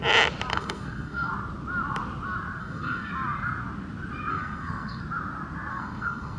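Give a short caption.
Crows cawing over and over in short arched calls.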